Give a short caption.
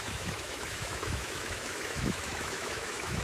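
Steady rushing noise, with low irregular buffets of wind on the microphone.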